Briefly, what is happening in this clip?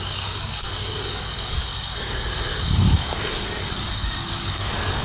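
Insects chirring outdoors: a steady, high, unbroken drone, over a low rumble of wind on the microphone. A few dull thumps break through.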